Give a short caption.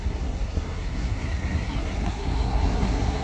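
City street traffic: a steady low rumble of vehicles.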